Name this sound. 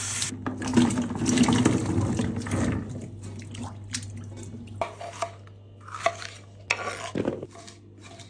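knife chopping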